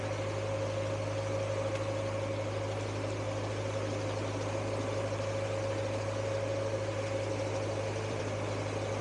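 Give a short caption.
Narrowboat's diesel engine running steadily under way: a constant low hum with a steady higher tone above it, unchanging throughout.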